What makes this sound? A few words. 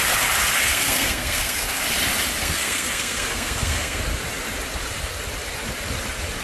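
wind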